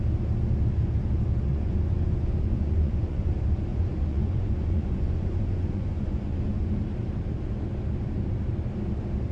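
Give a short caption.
A steady low rumble of large ships' diesel engines, with a deep, even hum.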